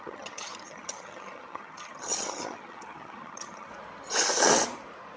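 Noodles being slurped: a short slurp about two seconds in and a louder, longer slurp about four and a half seconds in, with a few small clicks of chewing before them.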